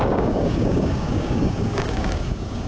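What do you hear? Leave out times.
Wind buffeting the microphone on a moving Honda two-wheeler, over the low rumble of its engine and road noise.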